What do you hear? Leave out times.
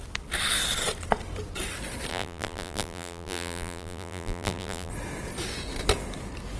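Hook knife cutting into the bowl of an alder spoon: faint scraping, shaving cuts in short strokes, bunched into runs with pauses between and a few sharp clicks.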